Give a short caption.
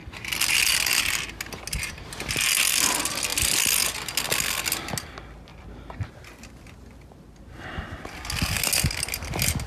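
Via ferrata climbing gear, metal carabiners clinking and scraping, with footsteps on loose limestone rock.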